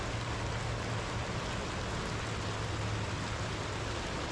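Swollen, fast-flowing river rushing steadily.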